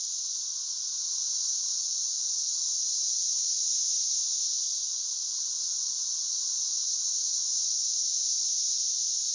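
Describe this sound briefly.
Dense chorus of 13-year periodical cicadas.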